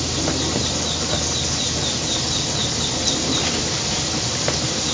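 A quick run of faint, high chirps, about three a second, that fades out after a few seconds, over a steady hiss.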